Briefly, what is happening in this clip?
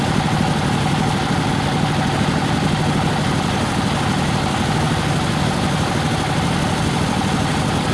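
Vertical band sawmill running steadily, its blade sawing lengthwise through a log of weru (Albizia procera) wood. The drone is loud and unchanging, with a constant hum.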